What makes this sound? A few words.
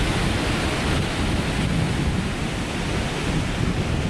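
waterfall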